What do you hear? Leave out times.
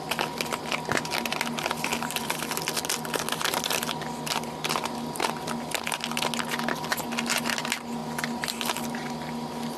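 Eyeshadow palettes in cardboard and plastic cases knocking and sliding against each other as they are packed upright into a plastic basket: irregular clicks and clacks throughout.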